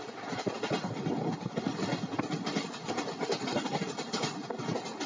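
Train running at speed, heard from on board: a steady rush of wheel-on-rail noise with dense, irregular rattling and clatter.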